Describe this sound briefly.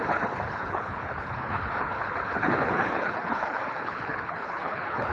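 Choppy sea washing and splashing against shoreline rocks, mixed with wind blowing on the microphone.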